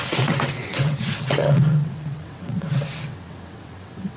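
Pages of a softcover book being turned and handled: paper rustling and hands sliding over the pages, mostly in the first two seconds, then quieter.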